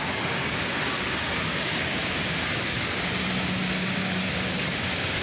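Steady rushing hiss of water falling over a small rock waterfall into a pond.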